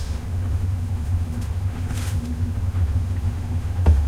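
Steady low rumble of a portable gas burner's flame under a pot of ramyeon boiling on it. A short hiss comes right at the start, a fainter one about two seconds in, and a light knock about four seconds in.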